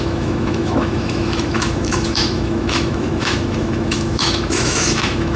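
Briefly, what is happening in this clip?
Metal chopsticks clinking and scraping against a ceramic bowl as black bean noodles are stirred and picked up, in scattered light clicks. A steady faint low hum runs underneath.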